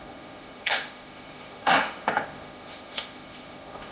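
A few sharp clicks against quiet room tone: two distinct ones about a second apart, followed by a couple of fainter ticks.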